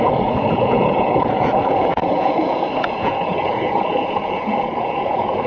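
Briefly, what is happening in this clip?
Scuba divers' regulator exhaust bubbles heard underwater: a continuous muffled gurgling and bubbling with uneven crackle.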